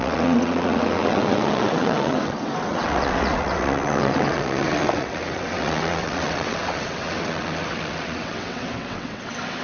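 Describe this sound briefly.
Diesel earthmoving plant at work: a tracked excavator and an articulated dump truck running together.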